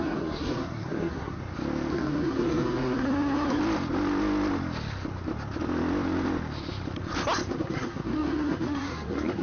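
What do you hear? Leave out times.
Motorcycle engine running under way, its note rising and dropping again several times as the throttle opens and closes.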